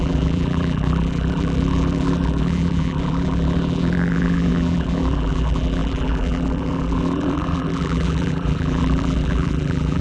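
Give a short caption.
Dirt bike engines running on a trail ride, the pitch repeatedly rising and falling as the throttle is opened and eased off.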